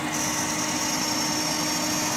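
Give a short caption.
CNC router spindle cutting acrylic sheet, giving a steady high whine, over the steady rush of the vacuum dust extraction drawing through the hose on the dust shoe.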